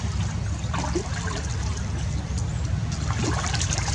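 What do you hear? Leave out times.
Pond water splashing and sloshing irregularly as several macaques swim and paddle through it, with a steady low rumble underneath.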